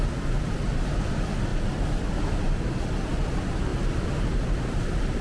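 The Rhine Falls crashing down at close range: a steady, loud rushing noise with a deep rumble underneath.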